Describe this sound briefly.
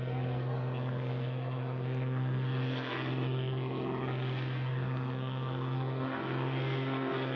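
Single-engine aerobatic propeller plane (an MXS-RH) droning in flight.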